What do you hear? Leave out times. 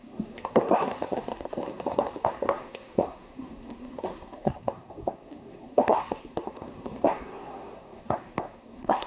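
Paintball marker fire in rapid strings of shots.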